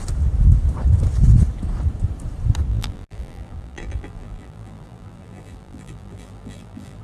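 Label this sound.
bolt threading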